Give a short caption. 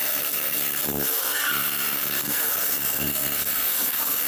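Manual metal lathe turning a metal workpiece.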